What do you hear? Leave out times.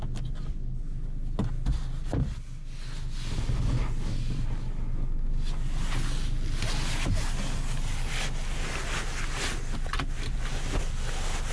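Mitsubishi Lancer's 1.6-litre 4G18 four-cylinder engine running steadily on the move.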